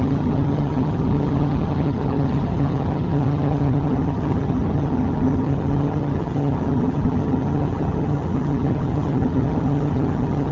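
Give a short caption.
A car driving through rain on wet city streets: steady low road and engine noise with a constant low drone.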